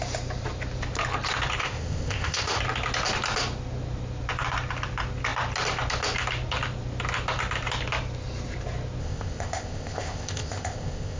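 Typing on a computer keyboard: several quick runs of key clicks with short pauses between them, over a steady low hum.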